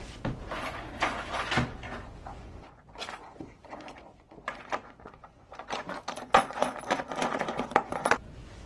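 A busy run of sharp clicks and clattering knocks, as of small hard objects being handled. It thins out about three seconds in, picks up again, and stops abruptly near the end.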